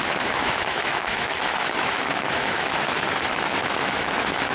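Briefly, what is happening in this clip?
Steady rain falling: an even hiss dense with small, quick drop ticks that holds level throughout.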